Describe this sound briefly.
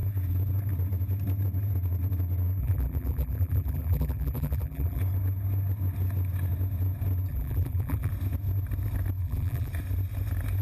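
Steady low rumble of road vibration and wind picked up by a GoPro Hero 2 mounted on a bicycle seat post as the bike rolls over city pavement, with street traffic of taxis and buses underneath.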